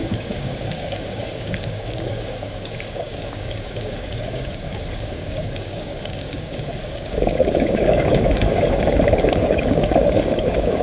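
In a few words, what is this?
scuba bubbles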